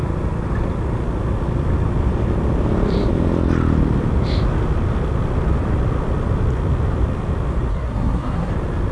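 Honda Supra X125 FI's single-cylinder 125 cc four-stroke engine running steadily under way, over a low rumble of wind and road noise, swelling briefly about three and a half seconds in.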